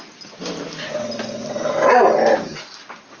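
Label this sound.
dog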